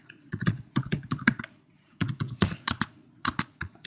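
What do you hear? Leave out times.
Typing on a computer keyboard.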